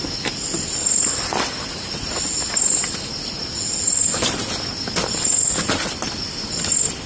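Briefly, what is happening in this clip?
Crickets chirping.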